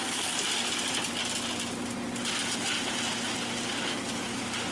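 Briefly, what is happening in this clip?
Hitachi Zaxis 470 LCH excavator's diesel engine running steadily under working load as it digs and swings.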